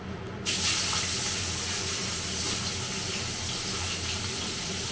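Steamed cauliflower pieces sizzling in hot oil in a kadai, the hiss starting suddenly about half a second in and then running steadily, over a steady low hum.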